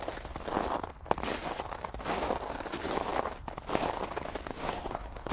Snow steps Tallinn 21.01 near sea
Recorded Tascam DR44WL at winter morning near baltic sea
walk, footstep, walking, Winter, foot, step, shoe